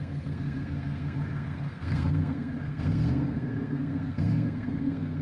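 Off-road 4x4 competition vehicle's engine running, then revved hard in four bursts about a second apart from roughly one and a half seconds in.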